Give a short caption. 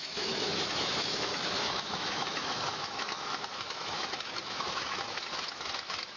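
O scale two-rail model trains running on the layout track.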